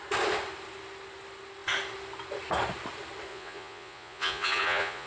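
Kitchenware clattering: several sharp knocks of dishes or utensils being handled, with a quick run of clatters near the end, over a steady hum from the microwave running.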